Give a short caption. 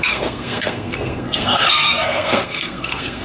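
Metal forks and spoons clinking and scraping against glass bowls as noodles are eaten, with bouts of slurping.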